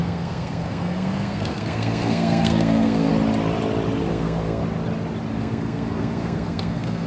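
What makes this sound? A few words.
spray can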